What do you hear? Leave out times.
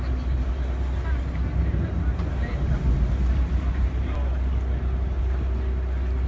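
Steady low rumble of a boat's motor heard from on board while cruising along a canal, with indistinct voices of people around.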